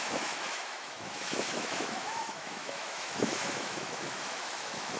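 Steady rushing and splashing of sea water churned up by a pilot boat's bow wave and wake running alongside a ship's hull, with wind buffeting the microphone.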